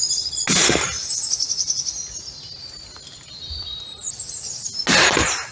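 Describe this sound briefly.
Wood being chopped into kindling for a fire.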